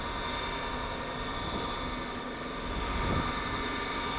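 Steady mechanical hum: a low rumble carrying several constant whining tones, with a brief low thump near the end.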